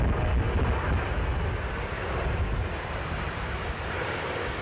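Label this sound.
jet airliner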